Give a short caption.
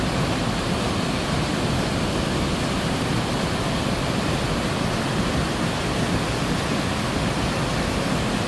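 Small waterfall cascading over boulders in a mountain stream: a steady, even rush of falling and splashing water.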